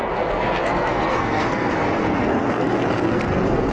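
Eurofighter Typhoon's twin jet engines making a loud, steady rush of jet noise as the fighter flies its display, slowly growing louder.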